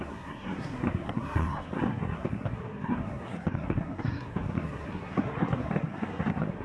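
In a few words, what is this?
fireworks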